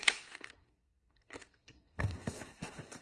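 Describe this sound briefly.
Packaging being opened by hand: a cardboard shipping box torn open, with tape tearing and cardboard and plastic crinkling in long rustling stretches broken by short pauses.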